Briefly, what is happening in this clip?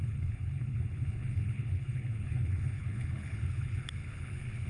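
2014 Subaru WRX STI's turbocharged flat-four engine running hard while the car is driven around an ice track on studded tyres, a loud, steady low rumble that swells and dips with the throttle, with tyre and road noise above it.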